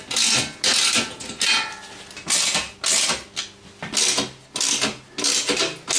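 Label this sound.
ratchet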